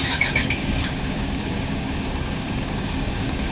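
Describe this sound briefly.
Isuzu FTR's 205 hp diesel engine idling steadily.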